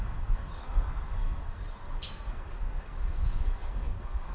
Youstman Street - Wind, Birds and Cars
מחוז ירושלים, מדינת ישראל, 2 April